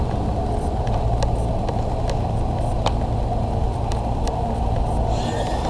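Steady low rumble with a few faint clicks. Near the end comes a thin whine that rises and falls in pitch: the Eachine E010 micro quadcopter's tiny motors spinning up for takeoff.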